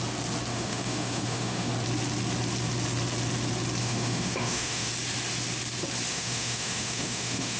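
Chopped onions, tomatoes and green chilies sizzling in oil in a nonstick frying pan while a wooden spatula stirs and scrapes them, with one louder knock about four and a half seconds in and a few light clicks after it.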